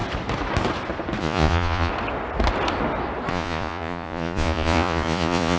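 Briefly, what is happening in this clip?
Aerial fireworks salute: a dense, continuous crackle of bursting stars, broken by several heavier low booms of shells going off.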